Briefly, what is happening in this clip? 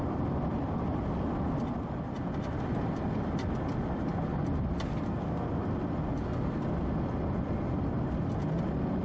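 Steady road noise inside a moving car: engine and tyre rumble.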